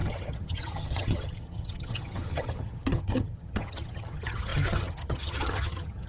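Water trickling and splashing in a washbasin as a towel is worked in it, with a few sharp clicks around the middle.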